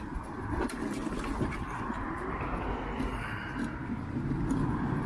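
Wind rumbling on the microphone, with a car passing on the road, its tyre noise swelling around the middle and easing off again.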